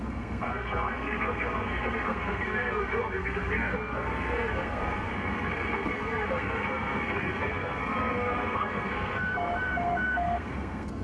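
Another station's voice received over an AM CB radio on channel 19, thin and band-limited with radio noise, ending about 9.5 s in with a roger beep of three short two-tone beeps that marks the end of the transmission. The steady rumble of the car in motion runs underneath.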